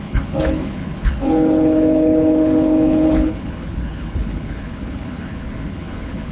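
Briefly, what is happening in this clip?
Sounder commuter train heard from inside a Bombardier bilevel cab car: a steady rolling rumble.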